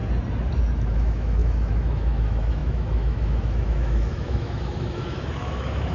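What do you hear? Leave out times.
City street traffic noise.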